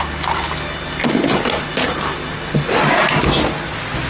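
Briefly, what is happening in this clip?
Small metal hardware (screws, bolts, washers) clinking and rattling in a plastic tub as it is rummaged through, in a string of irregular clicks.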